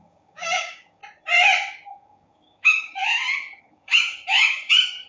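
Alexandrine parakeet calling: about seven short calls, their pitch bending up and down, with the last and longest one near the end.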